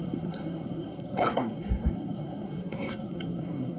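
A metal ladle clinks against cookware as sauce is ladled over a baking dish: a quick double clink about one and a half seconds in, then a fainter click later, against near silence.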